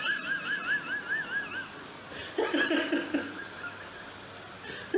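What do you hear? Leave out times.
A person laughing close to the microphone in four bursts of rapid, pulsed laughs.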